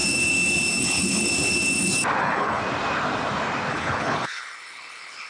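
A parked airliner's engine whine, several steady high tones over a low rumble, cuts about two seconds in to a wash of road traffic noise, then cuts again, about four and a half seconds in, to a much quieter outdoor ambience with faint high chirping.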